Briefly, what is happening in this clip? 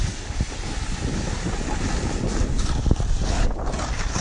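Wind rushing over the camera microphone and a snowboard scraping across packed snow during a downhill run.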